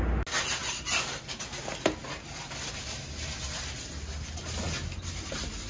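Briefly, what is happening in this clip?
Metal spatula scraping and tapping on a flat iron griddle, with a faint sizzle of batter cooking.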